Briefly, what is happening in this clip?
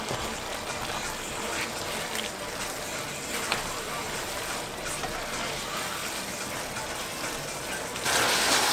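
Sliced onions and bell peppers sizzling in a large aluminium pot, with a spatula scraping and tapping against the pot as they are stirred.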